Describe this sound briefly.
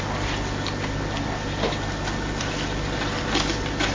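A few faint scuffs and light ticks from a cloth being wiped across an inked etching plate, over a steady low hum.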